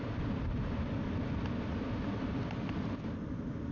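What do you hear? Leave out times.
Wind buffeting the microphone over the steady low roar of breaking surf, with a few faint clicks.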